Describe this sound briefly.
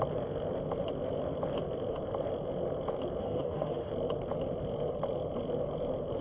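Steady ride noise from a bicycle-mounted camera rolling along a paved path: tyre rumble and wind on the microphone.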